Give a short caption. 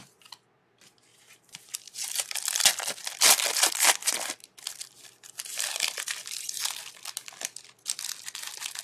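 Foil trading-card pack wrappers crinkling and tearing as they are pulled open by hand, in three long spells of rustling. Light clicks from handling come in between.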